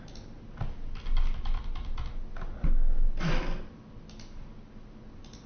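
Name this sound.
clicks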